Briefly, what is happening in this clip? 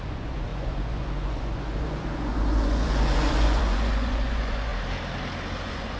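Sea waves wash against a rocky shore, with wind on the microphone.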